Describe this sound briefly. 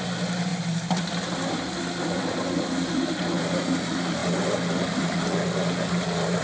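Electric drum-style chicken plucker running with a steady motor hum, its spinning drum churning with water from a hose sprayed into it.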